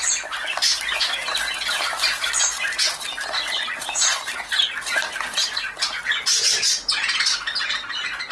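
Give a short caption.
A box of young birds giving rapid, high-pitched begging calls as they are hand-fed, with wings fluttering and rustling in the wood shavings.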